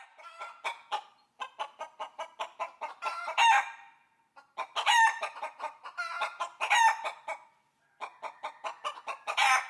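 Chickens clucking in quick runs of short notes, with four louder, drawn-out calls spaced a second or two apart. A low hum starts just before the end.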